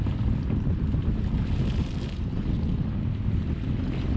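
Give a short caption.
Wind buffeting the microphone, a steady low rumble.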